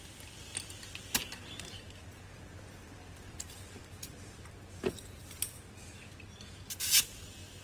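Metal hand tools from a tyre plug kit clinking and clacking as they are handled and set down, a handful of separate sharp clicks with a louder short clatter near the end, over a steady low hum.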